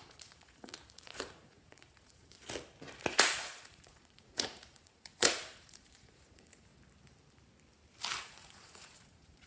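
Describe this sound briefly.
Fluffy slime mixed with small foam beads being squeezed, folded and stretched by hand: a run of irregular sticky pops and squishes.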